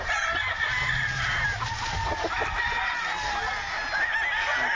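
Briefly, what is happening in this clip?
Many game roosters crowing over one another, with hens clucking, in a dense, continuous chorus of overlapping calls.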